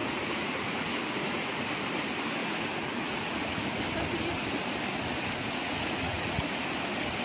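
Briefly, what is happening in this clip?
Shallow, fast stream rushing over stones and small rapids: a steady, even rush of water.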